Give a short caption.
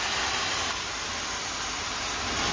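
A 14-inch four-jet carpet extraction wand on a truck-mounted hot-water extraction system, spraying hot rinse water into the carpet and sucking it back up as it is drawn across. The result is a steady rushing hiss.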